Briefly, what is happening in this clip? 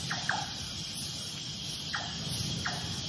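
Tropical forest insect chorus: crickets trilling steadily on a high note.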